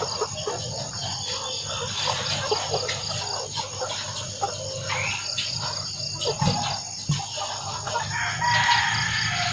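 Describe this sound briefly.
Chickens calling.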